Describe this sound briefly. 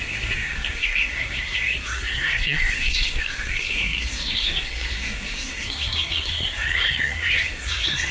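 Birds chirping and twittering, many short calls overlapping without a break, over a steady low rumble.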